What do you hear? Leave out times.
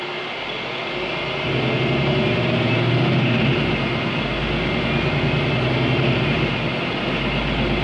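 Inside the cabin of an Ursus CitySmile 12LFD city bus, its Cummins ISB6.7 diesel engine and Voith automatic gearbox run with a steady low hum and a held tone.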